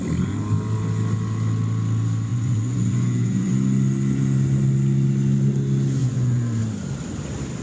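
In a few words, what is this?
outboard motor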